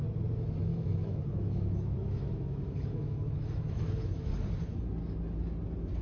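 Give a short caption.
Inside a New Flyer XD40 diesel bus: the engine runs with a steady low drone, with scattered faint rattles and creaks from the body.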